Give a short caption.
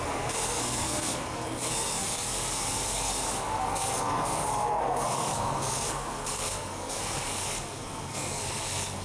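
Airbrush spraying in short bursts, its hiss starting and stopping over and over as the trigger is worked.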